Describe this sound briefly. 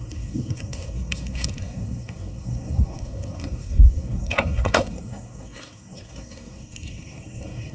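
Small toy cars clicking and clattering against a plastic carrier case as they are handled and set into its compartment.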